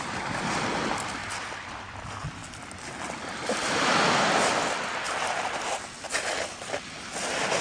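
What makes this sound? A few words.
waves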